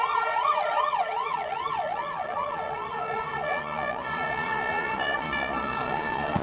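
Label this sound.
siren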